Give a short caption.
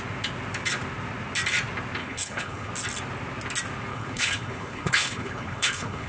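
Socket ratchet clicking in short, irregular bursts as it is swung back and forth to loosen bolts on a car's underbody transmission shield, over a steady low hum.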